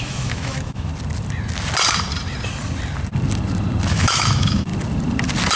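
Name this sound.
softball impacts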